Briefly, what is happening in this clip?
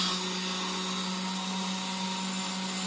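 Small angle grinder running with a cut-off disc, slicing a relief cut into a torn aluminum fender panel, with a steady motor tone over a hiss of cutting.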